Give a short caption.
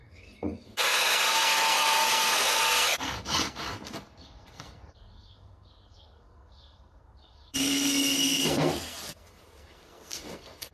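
A power tool run in three short bursts.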